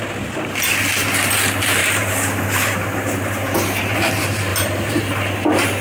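Dry rustling and crinkling as paper-thin flatbreads (mande) and newspaper are handled and folded, with a few light knocks and one sharper knock near the end. A steady low hum runs underneath.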